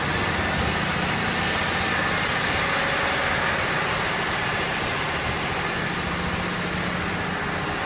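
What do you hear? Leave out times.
Steady engine and road noise from a giant Caterpillar mining haul truck driving on a paved highway, heard from a vehicle following close behind.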